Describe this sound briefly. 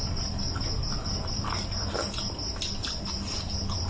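Close-up eating sounds of two people eating rice and curry by hand: frequent sharp mouth clicks and lip smacks with chewing, and fingers working rice on metal plates.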